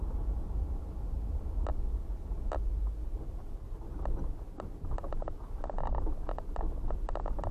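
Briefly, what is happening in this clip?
A car driving slowly, a low engine and tyre rumble with many small clicks and crackles under the wheels.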